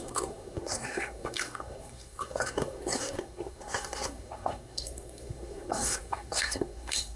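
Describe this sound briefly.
Close-miked eating sounds of a person chewing spicy stir-fried ramen noodles.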